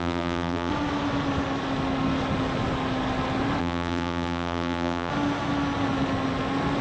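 Bixler 3 RC plane's electric motor and pusher propeller running with a steady whine over heavy wind rush. The pitch sinks slowly as the throttle is eased back, then rises again a little before four seconds in as throttle is added, with the plane low over the grass on approach.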